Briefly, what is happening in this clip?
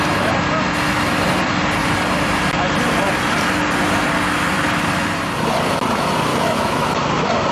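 Fire brigade pumping equipment running steadily with an engine hum, with indistinct voices in the background.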